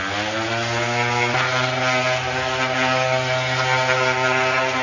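Ridgid angle grinder spinning up and then running at a steady high whine, its abrasive disc resurfacing the face of a clutch flywheel in place on the engine.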